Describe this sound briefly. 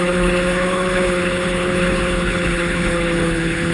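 Snowmobile engine running steadily at trail-cruising speed, its pitch wavering only slightly with small throttle changes, over a steady rushing noise.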